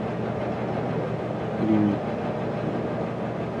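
Steady room noise, a constant hiss, with a single short, faint "mm" from a person's voice about two seconds in.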